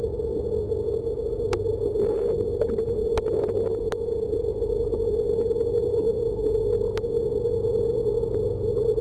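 Steady droning hum picked up underwater in a swimming pool, with a handful of sharp clicks scattered through it.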